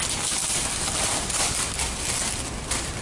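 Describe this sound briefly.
Wrapping paper crinkling and rustling in irregular bursts as a Jack Russell terrier mouths and tugs at a wrapped present.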